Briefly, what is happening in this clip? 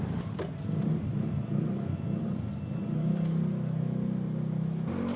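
A motor vehicle engine running steadily.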